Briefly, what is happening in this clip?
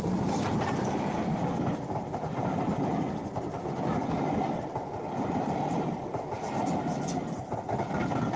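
OO gauge model train running past on the track: a steady rumble with wheels clicking over the rail joints.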